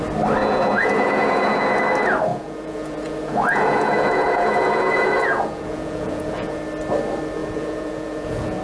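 6040 CNC router's stepper motors jogging the spindle across the bed in two separate moves of about two seconds each. Each move is a whine that rises quickly as the axis accelerates, holds steady while it traverses, then falls away as it stops.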